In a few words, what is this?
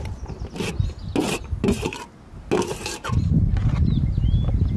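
skimmer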